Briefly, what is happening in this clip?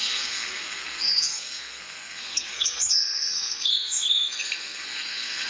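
Several wild birds chirping and calling in short notes over a steady background hiss.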